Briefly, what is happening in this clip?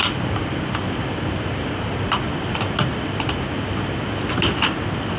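Computer keyboard keys and mouse buttons clicking, irregular and sparse, some in quick clusters of two or three, over faint background hiss.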